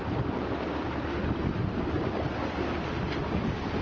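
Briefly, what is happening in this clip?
Bow wave rushing and splashing along the hull of a sailboat under way, with wind buffeting the microphone: a steady, even wash of noise.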